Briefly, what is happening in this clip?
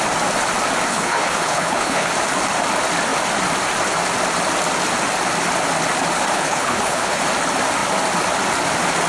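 Shallow rocky stream flowing over stones: a steady, even rush of water with no breaks.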